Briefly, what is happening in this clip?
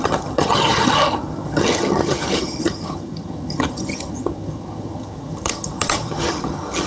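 Hand stitching of a boot with a stitching awl: scattered sharp clicks and crunches as the awl's needle is pushed through the sole and leather and the thread is pulled tight, with soft rustling in between.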